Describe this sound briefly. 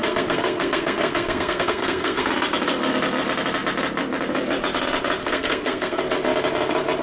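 Zabel ZM29 700cc two-stroke engine running in a dirt bike, a fast, even firing beat, its speed drifting up and down a few times.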